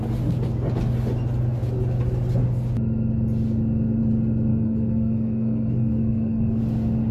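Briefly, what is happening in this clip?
Passenger lift car travelling up, running with a steady low hum.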